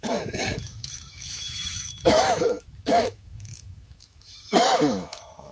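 A person coughing four times, in short separate bursts with a voiced edge; the second and last coughs are the loudest.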